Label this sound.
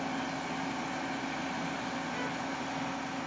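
drilling rig engine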